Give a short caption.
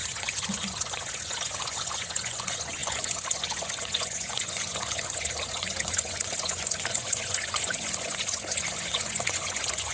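Steady, even high-pitched hiss with a fine crackly texture, like trickling water, holding level throughout with no distinct separate sounds.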